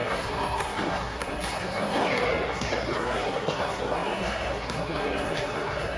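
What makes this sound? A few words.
table tennis ball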